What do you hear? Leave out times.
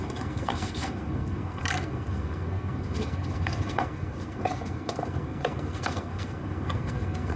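Hands handling a cardboard box, its inserts and a small plastic-and-fabric smart speaker: a scattered run of light taps, knocks and rustles.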